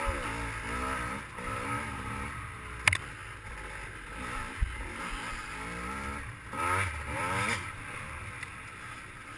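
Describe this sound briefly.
GasGas dirt bike engine heard from a camera mounted on the bike, its revs rising and falling over and over as the rider works the throttle along a rough trail.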